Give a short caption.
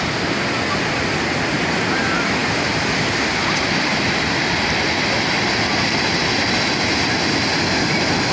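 Ocean surf breaking on a sandy beach: a continuous rushing wash of waves that grows slightly louder over the stretch.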